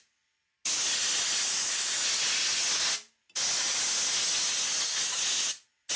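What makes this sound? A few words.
air blow gun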